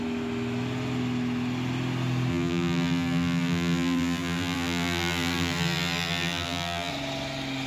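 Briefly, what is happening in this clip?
Loaded diesel cargo truck labouring up a steep grade under heavy load. After a faint rumble.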